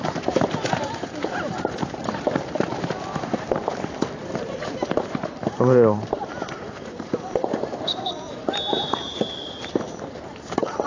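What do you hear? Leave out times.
Outdoor youth soccer match sound: frequent short knocks and thumps.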